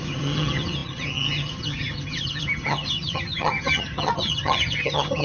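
Chickens clucking and chicks peeping, building into a rapid flurry of short, high calls in the second half. This is a flock alarm raised at a kite (bird of prey) overhead.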